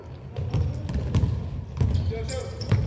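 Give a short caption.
Basketball bouncing and thudding on a hardwood gym floor in repeated sharp knocks, the sound carrying in a large indoor hall, with players' voices calling out over it.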